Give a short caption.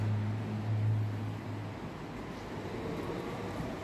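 Light-rail tram passing close by.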